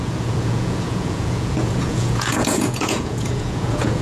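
A few light metallic clicks and clinks, bunched about two to three seconds in, as small steel hand tools are handled and set down on the workbench.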